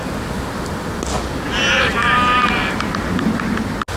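Open-air ambience of wind rumbling on the microphone, with distant voices and one sharp knock about a second in.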